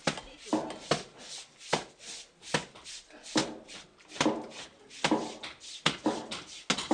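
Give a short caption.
Steady chopping.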